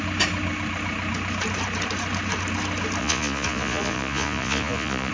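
JCB backhoe loader's diesel engine idling steadily, holding a suspended concrete well ring, with a sharp click at the very start.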